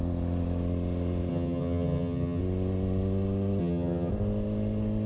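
Kawasaki ZX-6R inline-four sport-bike engine pulling along at low road speed. Its note holds steady at first, then rises slowly from about a third of the way in as the bike gently accelerates in gear.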